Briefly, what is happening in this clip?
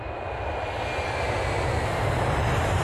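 Jeep driving on a highway, heard from inside the cab.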